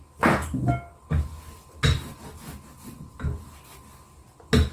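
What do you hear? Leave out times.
Wooden rolling pin rolling out pizza dough on a countertop.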